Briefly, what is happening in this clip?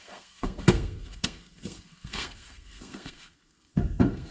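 A car wheel and tyre being handled and fitted onto a rear axle hub.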